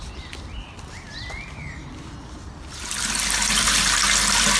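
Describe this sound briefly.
Kitchen tap running hard into a stainless steel sink, the stream splashing onto a mug and plate.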